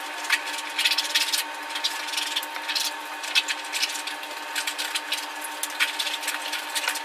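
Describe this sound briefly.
Irregular rustling, brushing and scraping as paint brushes and hands work over a canvas, over a steady hum.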